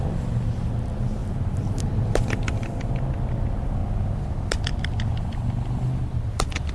circular flutter echoe - Barcelonna Marbella
some places generate a flutter echoe that one can reveal with a simple clap of hands - this one is very specific because made by a circular wall, therefore surrounds you & subtly variates at each step you move - juL
Barcelona, Spain, 26 October 2005, 11:49